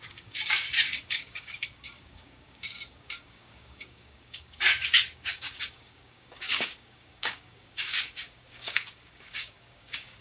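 Irregular light metallic clicks and clinks of main bearing caps and their bolts being handled and lifted off a Ford 302 V8 block.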